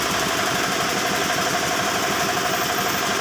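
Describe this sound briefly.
Yanmar TF105 single-cylinder diesel engine driving a belt-driven twin-cylinder air compressor pump, both running steadily with an even, fast pulse.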